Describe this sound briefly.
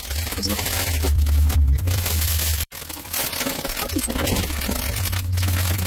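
Plastic bags and papers rustling and crinkling as items are handled and sorted, in irregular bursts.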